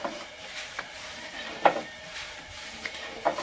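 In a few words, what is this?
handling noise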